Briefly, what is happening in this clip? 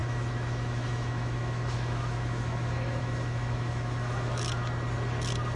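Steady low mechanical hum, unchanging throughout.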